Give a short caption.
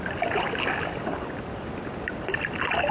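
Canoe paddle strokes in water.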